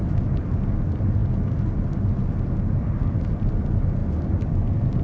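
Jet airliner cabin noise in flight: a steady low drone of engines and airflow heard from inside the cabin.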